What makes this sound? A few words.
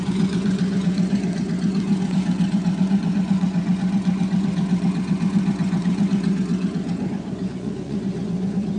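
truck engine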